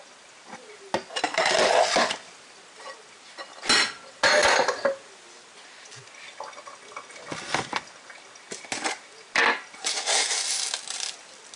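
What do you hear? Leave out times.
Dishes and a plastic colander being handled: scattered clinks and knocks. There are also two stretches of continuous rattling and rustling.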